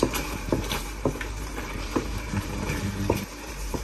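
Wooden spoon stirring stewed peppers and tomatoes in a stainless steel frying pan, giving light, irregular taps and clicks against the pan.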